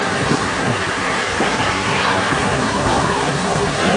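Funfair ambience: a large swinging pendulum ride running, with a steady low mechanical noise and faint voices in the background.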